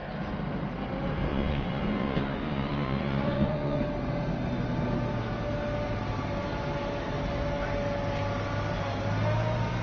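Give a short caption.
Fendt tractor's diesel engine running under load while pulling a Strautmann loader wagon over the grass silage clamp. The pitch rises and falls slowly as the engine speed changes.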